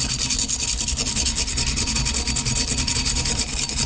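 Coarse sandpaper rubbed quickly back and forth along a glass bottle, a fast, even scratching rasp. The sanding scuffs the smooth glass into a rough patch for striking matches.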